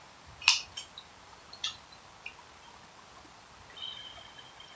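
Near-quiet room tone with a few short, sharp clicks in the first half and a faint, thin, high bird chirp near the end.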